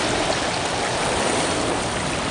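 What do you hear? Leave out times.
Sea waves washing onto the shore.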